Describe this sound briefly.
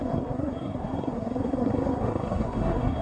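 Town road traffic: steady vehicle engine and road noise.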